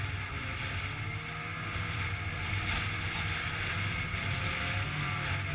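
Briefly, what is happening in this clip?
Polaris snowmobile engine running while riding a trail.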